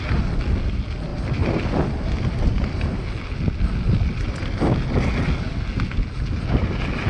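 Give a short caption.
Wind buffeting the microphone over the rumble of mountain bike tyres rolling on a dusty gravel downhill trail, with the bike rattling and knocking over bumps and landings.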